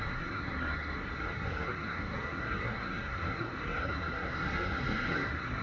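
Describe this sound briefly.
Harley-Davidson Street 500's V-twin engine running at cruising speed under a steady rush of wind, heard from a helmet chin-mounted camera, with a thin steady high whine over it.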